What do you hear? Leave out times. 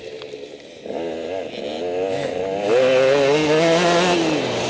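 Motorcycle engines revving hard and rising in pitch through the gears, one run after another, dropping back between them as the bikes lap the track.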